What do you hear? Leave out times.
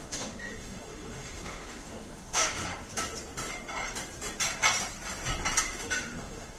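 Clatter of kitchen utensils and dishes.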